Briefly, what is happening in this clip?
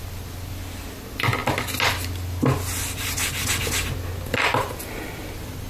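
Felt-tip marker writing on a small dry-erase whiteboard: faint scratchy strokes broken by about ten sharp clicks and taps of the marker against the board, with a low steady hum through the first part.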